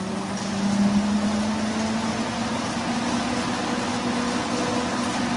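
A motorised LEGO Technic Volvo A60H articulated dump truck running on a treadmill belt: a steady low motor-and-gear whine over the hiss of the moving belt, getting louder about a second in and creeping slightly higher in pitch as the speed rises.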